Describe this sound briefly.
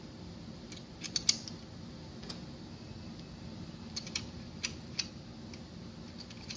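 Metal parts of a pump's mechanical seal clicking and tapping as the seal assembly is slid along the shaft back into its operating position. A few scattered light clicks.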